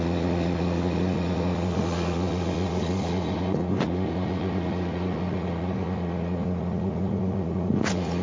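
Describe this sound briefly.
Microwave oven running on defrost with a steady hum.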